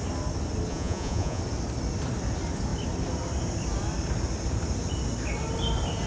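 Outdoor ambience: a steady high-pitched insect drone over a low background rumble, with faint distant voices and a few short bird chirps.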